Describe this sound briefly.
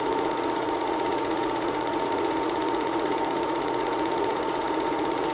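Film projector running: a steady mechanical whir and fast clatter with a constant hum, unchanged throughout.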